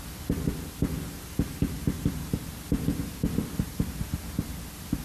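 Marker tapping and knocking against a whiteboard while characters are written stroke by stroke: a string of short, dull, irregular knocks, about three or four a second.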